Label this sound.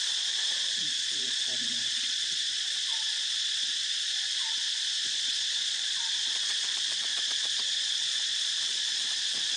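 insects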